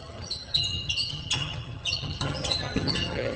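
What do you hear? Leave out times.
Gymnasium sound of a basketball game: a basketball bouncing on the hardwood floor with low thuds, under scattered voices of spectators and players in a large echoing hall.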